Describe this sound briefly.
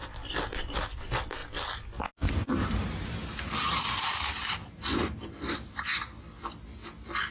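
Close-miked crunching of hard frozen ice being bitten and chewed, the crackly crunches coming in dense runs.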